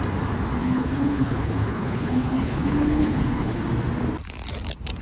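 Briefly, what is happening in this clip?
Outdoor city street ambience.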